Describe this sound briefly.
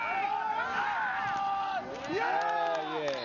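Voices of players and spectators at an American football game calling and shouting across the field.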